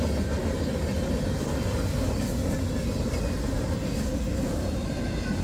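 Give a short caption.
Mixed freight train cars (tank cars, covered hoppers, autoracks) rolling past close by at speed: a steady, loud rumble of steel wheels on rail.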